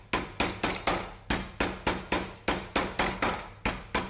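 Fresh lemongrass stalks being pounded flat on a wooden chopping board to bruise them: a steady run of sharp knocks, about three a second.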